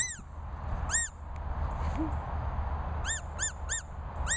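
Rubber squeaky dog toy squeezed in short squeaks, each rising and falling in pitch: one, another about a second later, a quick run of three, then one more near the end.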